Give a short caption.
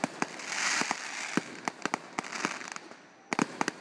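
Fireworks finale: a rapid, continuous string of bangs from aerial shells.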